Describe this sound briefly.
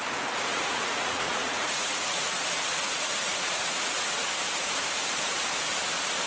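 Mountain stream rushing and splashing over boulders and small cascades, a steady rush of water.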